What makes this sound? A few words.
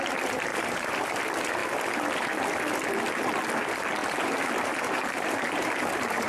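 applause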